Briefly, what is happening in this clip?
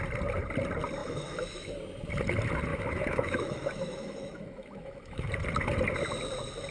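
Scuba diver breathing through a regulator underwater.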